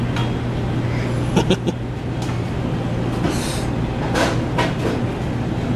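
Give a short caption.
Steady low hum of a shop interior's background machinery, with a few light clicks and knocks from a small plastic souvenir cube being handled.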